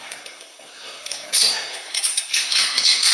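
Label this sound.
pliers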